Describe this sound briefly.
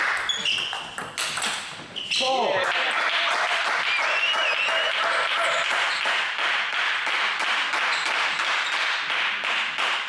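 Table tennis rallies.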